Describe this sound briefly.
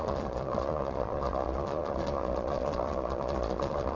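Lottery ball draw machine starting up and running.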